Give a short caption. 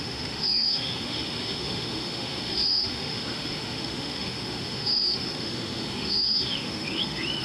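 Insects calling in a steady high-pitched drone.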